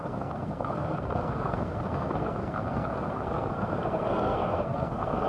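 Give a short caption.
Jet engines of a Boeing 777 freighter (GE90 turbofans) during its landing roll on the runway.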